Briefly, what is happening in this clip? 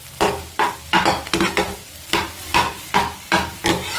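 Steel spatula stirring and scraping a crumbly chana dal and jaggery mixture frying in ghee in a pan.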